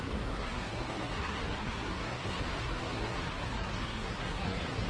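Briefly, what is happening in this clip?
Turbulent white water rushing and churning below a dam outflow: a steady, even rush of water.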